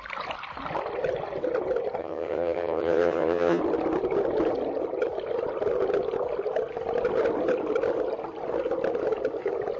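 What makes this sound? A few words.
water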